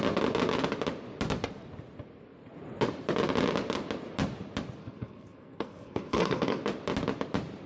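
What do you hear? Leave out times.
Aerial fireworks display.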